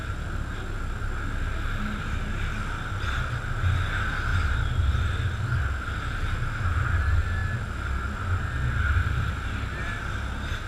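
Radio-controlled touring cars lapping a track: a faint, steady motor and tyre noise that swells and fades as the cars pass, over a low rumble.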